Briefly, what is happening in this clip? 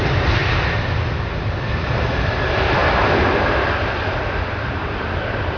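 Boeing 777-200's jet engines on touchdown and landing roll.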